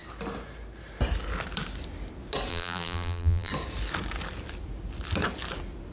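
Metal potato masher pressing and working through boiled potatoes in a glass mixing bowl: soft squishing strokes, with two sharp clinks of metal against glass near the middle.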